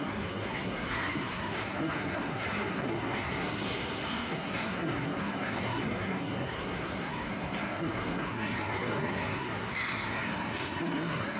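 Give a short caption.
Mechanical double-action power press running continuously, blanking and deep drawing stainless steel cups from coil stock. It gives a steady mechanical rattle and hum with a regular clank of the press strokes and a constant high whine.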